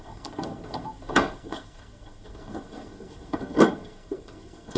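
Screwdriver undoing the screws that hold a tumble dryer's control panel: scattered light clicks and knocks, the loudest about one and a half seconds in and just before four seconds.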